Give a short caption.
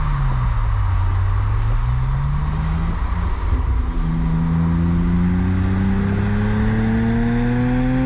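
BMW 135i's N54 twin-turbo straight-six heard at the tailpipes through a Milltek rear silencer while driving: the engine note dips and comes back up.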